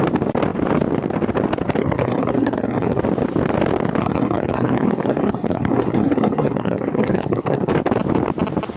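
Airflow rushing and buffeting over the microphone in flight: a steady wind rush broken by many small crackles.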